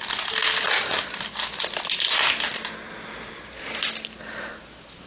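Foil trading-card pack wrapper crinkling as it is handled and opened for about three seconds, then going quieter.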